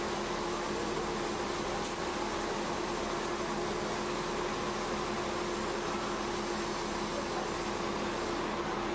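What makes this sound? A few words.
tram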